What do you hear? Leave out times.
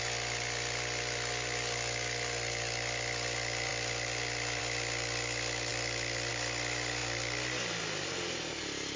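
A few short knocks.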